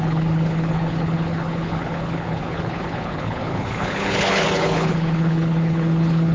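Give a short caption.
Porsche Boxster 981 RSR's flat-six engine, heard from onboard, pulling steadily in sixth gear at around 3,000 rpm with its note rising slightly.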